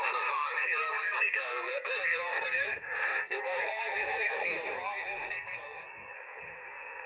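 Another amateur station's voice coming through a small HF transceiver's speaker on 40 m sideband: thin, narrow-sounding speech over a steady hiss of band noise. The voice stops about a second before the end, leaving only the hiss.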